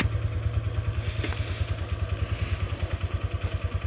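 Honda Verza 150's single-cylinder engine idling with an even, fast pulse, after one sharp click just after the start.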